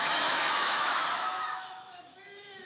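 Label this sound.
crowd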